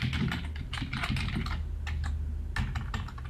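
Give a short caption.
Typing on a computer keyboard: a run of irregularly spaced key clicks.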